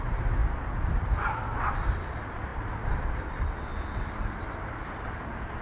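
Outdoor park ambience dominated by a steady low rumble of wind on the microphone, with one brief distant animal call about one and a half seconds in.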